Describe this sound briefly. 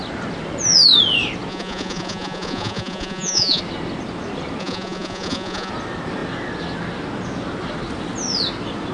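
White-browed wagtail (Motacilla madaraspatensis) calling.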